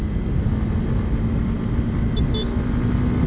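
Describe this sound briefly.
Motorcycle engine running at cruising speed, heard through a helmet-mounted lavalier mic over a dense, steady low noise.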